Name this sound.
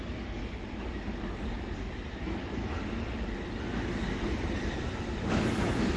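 subway train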